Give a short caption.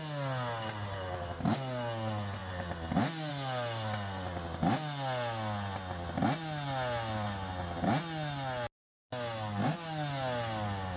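Husqvarna TC85 two-stroke motocross engine being revved on the spot.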